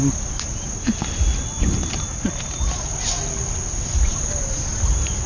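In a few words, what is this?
rooster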